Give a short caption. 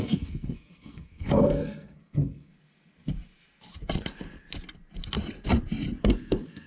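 Many irregular knocks and thunks of handling and bumping inside a front-load washing machine's cabinet.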